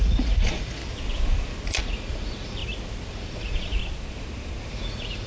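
Wind rumbling on the microphone, with one sharp click about one and a half seconds in and faint high chirps.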